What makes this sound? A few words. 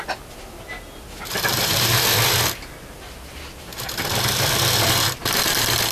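sewing machine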